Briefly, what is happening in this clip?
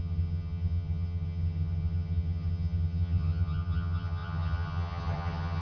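Outdoor ambience: a low wind rumble under a thin steady high tone.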